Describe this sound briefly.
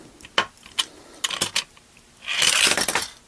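Small plastic toy vehicles, a Mega Bloks Thomas engine and Bertie bus, rolling and clattering. Scattered sharp plastic clicks and knocks mix with three short scraping, rustling bursts.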